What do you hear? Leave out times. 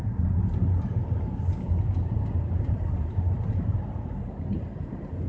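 A car driving along a lane, heard from inside the cabin: the engine and the tyres on the road make a steady low rumble.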